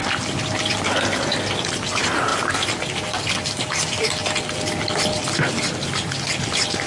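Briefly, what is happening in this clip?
Several young Virginia opossums chewing kibble and soft food: an irregular run of small wet crunches and clicks.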